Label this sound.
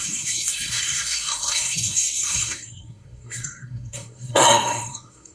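pot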